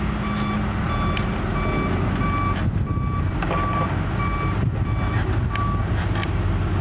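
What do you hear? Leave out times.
John Deere backhoe loader's diesel engine running steadily.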